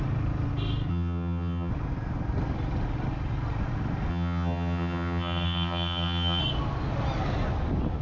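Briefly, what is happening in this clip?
Onboard motorcycle ride on a busy road: a steady engine and road rumble, with vehicle horns honking several times.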